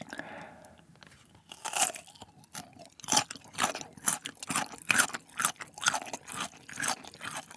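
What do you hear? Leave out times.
Close-miked eating sounds of spicy malatang: wide Chinese glass noodles slurped in and chewed with wet, sticky mouth clicks, and crunchy bites of a slice of lotus root.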